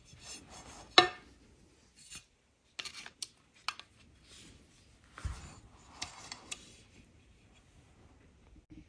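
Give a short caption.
Handling noises from IKEA Maximera drawer parts and a glass insert panel being worked: scattered clicks, knocks and rubbing or scraping.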